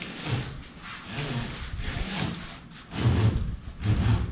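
Insulated copper refrigerant line set rubbing and scraping through a hole in the wall as it is pushed through, in about five pushes roughly a second apart.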